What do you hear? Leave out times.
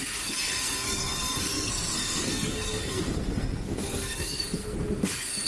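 Wheels of a VIA Rail Renaissance passenger train squealing as the coaches roll slowly past, several high steady tones over a low rumble, with clicks and clatter from the wheels on the track.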